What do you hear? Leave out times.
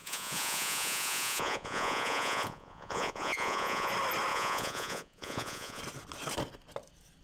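Cordless drill driving a 3-inch hole saw through a fiberglass boat hull and fairing block. It cuts in stop-start runs.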